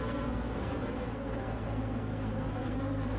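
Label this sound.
honey bees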